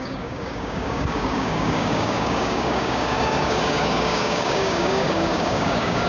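Street traffic noise from cars and a small motorcycle passing, a steady rush that grows a little louder about one and a half seconds in.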